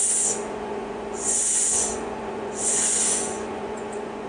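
A voice making the hissing 's' sound three times, each about half a second long and a second and a half apart: the sound a soft (short) C stands for, said slowly in a phonics drill.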